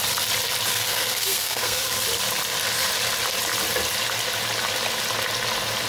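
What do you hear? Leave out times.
Raw chicken pieces sizzling and crackling as they fry in hot ghee with browned onions in a steel pot. A slotted spatula stirs and scrapes through them. This is the first searing of the chicken, just after it goes into the oil.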